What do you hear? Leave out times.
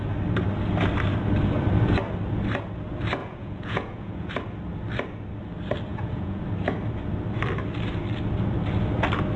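Knife chopping cabbage on a cutting board.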